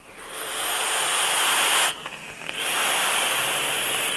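A vaper taking a long direct-lung draw and then blowing the vapour out: two long, even breathy hisses of about two seconds each, with a short break about two seconds in.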